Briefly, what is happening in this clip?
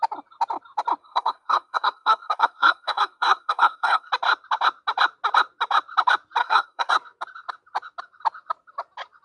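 Chukar partridge calling.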